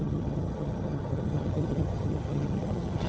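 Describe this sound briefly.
Two EMD diesel-electric freight locomotives, an SD70M-2 and an SD75I, running under load as they haul a freight train across a trestle.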